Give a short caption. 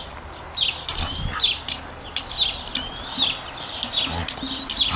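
A small bird chirping over and over.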